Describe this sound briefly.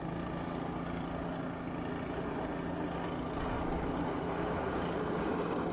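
Ram 3500 plow truck's engine running steadily at low revs.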